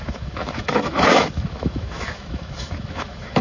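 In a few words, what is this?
snow shovel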